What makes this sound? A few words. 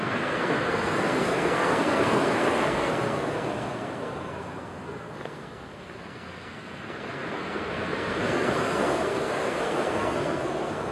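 ocean waves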